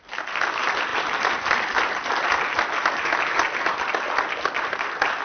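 Audience applauding, many hands clapping together; it swells up a moment in and keeps up steadily.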